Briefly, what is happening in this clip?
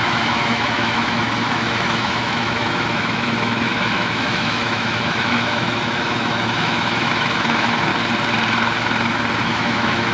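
Air ambulance helicopter running on its helipad before lift-off: the turbine engines and turning rotor make a steady whine over a constant rush of noise, holding the same pitch and loudness throughout.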